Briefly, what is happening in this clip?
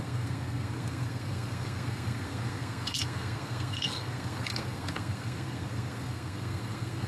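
Glock G17 Gen5 pistol being field-stripped by hand: a handful of short, sharp metallic clicks and clacks as the slide and barrel are worked off the polymer frame, over a steady low hum.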